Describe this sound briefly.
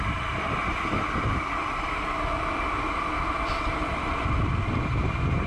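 Wind buffeting the microphone of a camera on a mountain bike speeding downhill on asphalt, a gusty rumble that swells and eases, over a steady hum of the tyres rolling on the road.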